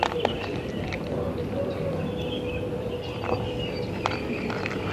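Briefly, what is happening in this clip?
A cat chewing dry kibble, with many small crisp crunches all through.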